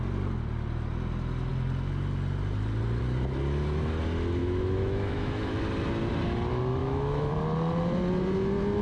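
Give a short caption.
Kawasaki Ninja ZX-10R's inline-four engine pulling away and accelerating, its pitch climbing in steps through the gears.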